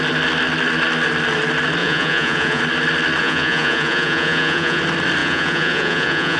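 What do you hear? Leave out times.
Quadcopter's electric motors and propellers, heard from the camera mounted on the craft.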